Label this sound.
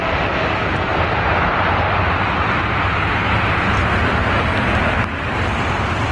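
jet airliner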